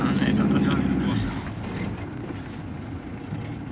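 A car's engine and road noise heard from inside the cabin while driving at low speed. A steady low engine hum drops off about one and a half seconds in as the car eases off.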